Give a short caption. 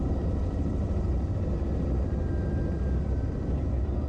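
Helicopter running steadily: a loud, constant deep rumble from the rotor and engine, with several steady tones above it.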